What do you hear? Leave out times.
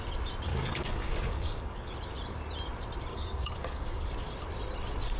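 Eurasian siskins at a feeding dish, giving short high chirps among scattered sharp clicks of pecking, over a steady low rumble.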